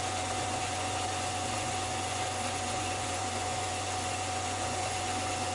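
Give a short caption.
Sieg C3 7x14 mini metal lathe running at a steady speed with a constant hum and a thin steady whine, taking a light finishing cut with a high-speed steel tool.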